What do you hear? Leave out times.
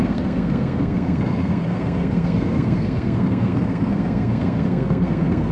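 Wind buffeting the microphone outdoors, a steady low rumble.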